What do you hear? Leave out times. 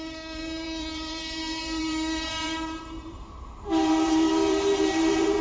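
Electric locomotive horns.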